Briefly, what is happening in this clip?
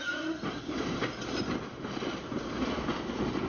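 SEPTA Kawasaki trolleys (light-rail streetcars) moving on street track.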